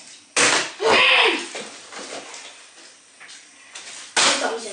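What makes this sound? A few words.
plastic bottle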